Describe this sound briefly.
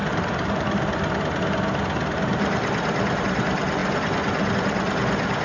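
Kearney & Trecker horizontal milling machine running with its spindle at 550 RPM and the table on power feed, a half-inch ball end mill cutting a finger groove into a cast iron straight edge. Steady machine running with gear whine.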